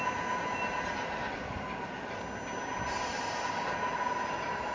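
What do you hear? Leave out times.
Radio-controlled Scania R470 truck reversing.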